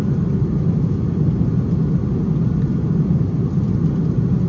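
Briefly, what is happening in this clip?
Steady cabin drone of an Airbus A330-300 in flight, the jet engines and rushing airflow heard from a window seat beside the wing: a deep, even rumble that does not change.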